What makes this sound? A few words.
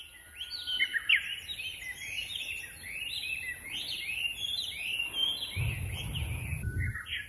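bird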